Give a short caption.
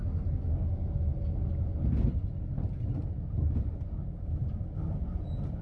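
City bus running, heard from inside the cabin.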